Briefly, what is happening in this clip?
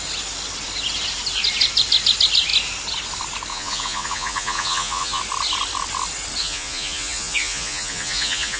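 Jungle ambience: a steady high insect drone under many short bird chirps.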